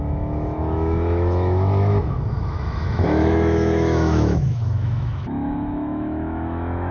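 Small-block Ford V8 with long-tube headers revving hard at full throttle under electric-turbo boost, heard as three separate runs that each rise in pitch, with abrupt changes between them. The middle run is the loudest and carries a strong hissing rush.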